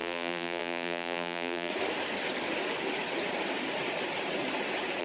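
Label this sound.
river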